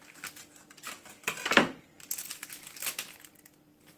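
Plastic food packaging crinkling and rustling in the hands as sliced ham is pulled from its packet, in irregular bursts with small clicks, loudest a little under two seconds in.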